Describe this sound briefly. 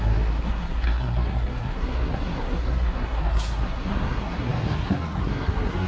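City street traffic.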